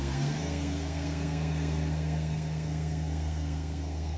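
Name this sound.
tractor engine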